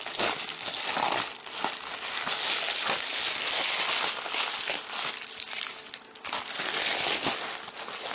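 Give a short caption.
Plastic padded mailer crinkling and rustling as it is handled and pulled open, with a few sharper crackles.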